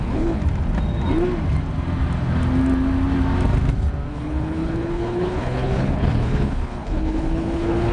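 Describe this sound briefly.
Porsche 911 GT3 RS's naturally aspirated flat-six engine heard from inside the cabin at racing speed.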